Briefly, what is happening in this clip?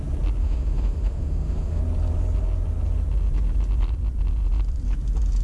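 A car's engine and road noise heard from inside the cabin while driving at speed, with a heavy low rumble and the engine note rising and falling.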